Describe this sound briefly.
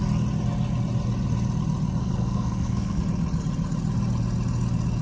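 Lamborghini Huracán's V10 engine running steadily at low revs as the car creeps along at walking pace, a deep even drone.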